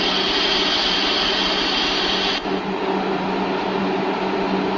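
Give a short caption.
SNCF BB 22200 electric locomotive running, a steady mechanical hum and hiss with two low steady tones.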